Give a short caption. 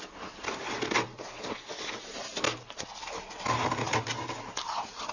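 Soft freezer frost being scraped and bitten close to the microphone: a dense, irregular run of crunches and scrapes.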